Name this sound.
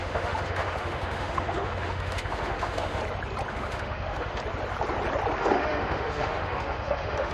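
gold pan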